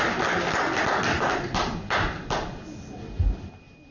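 Audience applause in a meeting room, thinning out to a few last claps and dying away about two and a half seconds in. A single low thump follows near the end.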